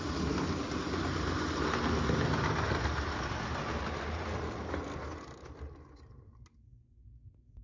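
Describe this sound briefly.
Märklin "Storchenbein" 0 gauge tinplate locomotive and coaches running on metal track, a steady mechanical whirring and rattling.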